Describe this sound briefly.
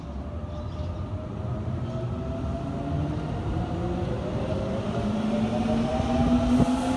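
Tobu 10050-series electric train approaching, its traction motors whining in several tones that rise steadily in pitch as it picks up speed, over a low rumble of wheels on rail, growing louder throughout.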